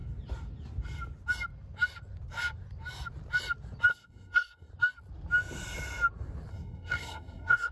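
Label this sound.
flute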